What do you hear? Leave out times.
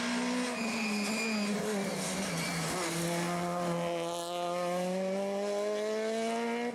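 Rally car engines revving hard and shifting through the gears as cars take the bends of a tarmac stage, the pitch climbing and dropping with each change.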